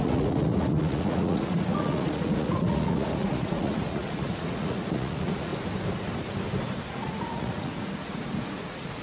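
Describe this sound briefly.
Steady rain with two rolls of thunder.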